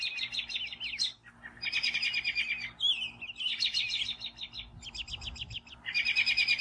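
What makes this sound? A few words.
robin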